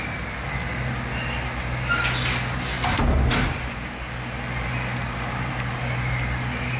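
A single loud knock about three seconds in, over a steady low hum.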